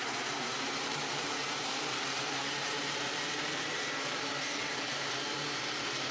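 Several 270-class micro sprint cars racing on dirt, their small single-cylinder engines running at high revs together in a loud, steady note.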